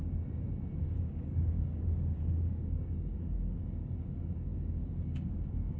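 Steady low rumble of an Airbus A321's jet engines and airflow, heard inside the cabin during the climb just after takeoff. There is a faint click about five seconds in.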